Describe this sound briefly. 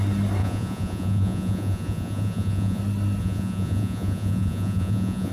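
Two front-loading washing machines, a Samsung and a Gorenje, running their wash cycles with bulky loads tumbling in the drums.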